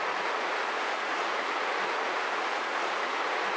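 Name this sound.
noise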